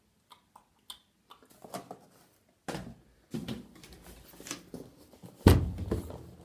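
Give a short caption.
Handling noises in a small room: scattered light knocks and clicks, a stretch of rustling.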